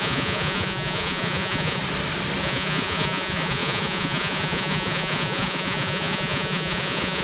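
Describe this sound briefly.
Several portable engine-driven dewatering pumps running together at a steady pace, a continuous drone with a few constant engine tones, pumping water out of the flooded hull.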